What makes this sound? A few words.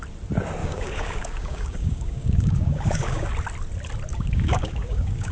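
water waves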